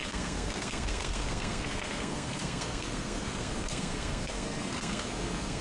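Typing on a computer keyboard: irregular key clicks as a line of code is typed.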